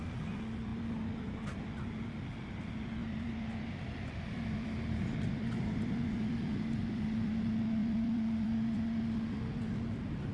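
A motor vehicle engine running steadily, a low hum that grows louder toward the middle and then eases, over street noise.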